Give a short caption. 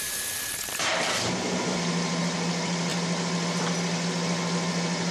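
Metal lathe running with a steady motor hum.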